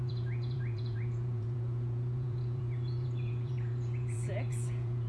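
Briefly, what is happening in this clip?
Small birds chirping in short repeated notes over a steady low hum.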